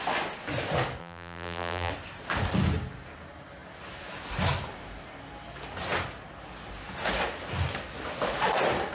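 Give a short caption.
Karate kata performed barefoot on a wooden floor: about a dozen sharp snaps and swishes of the cotton gi with the strikes and turns, some with a low thump of a foot landing on the boards.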